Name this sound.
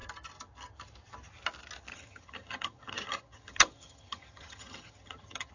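fence work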